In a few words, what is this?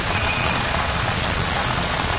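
rain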